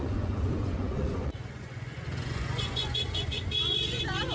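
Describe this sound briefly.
Busy market street: background voices and traffic rumble.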